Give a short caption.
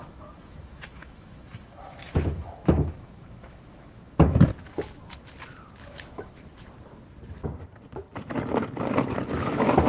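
An onion being peeled and cut by hand with a serrated knife over an enamel pot.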